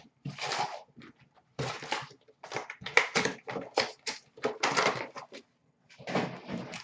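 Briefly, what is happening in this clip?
Cardboard trading cards being handled: irregular rustles, slides and light slaps of card stock as cards are sorted and set down in stacks.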